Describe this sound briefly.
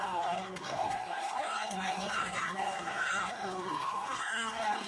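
Spectators at a track race shouting and cheering runners on, many voices calling out at once and overlapping.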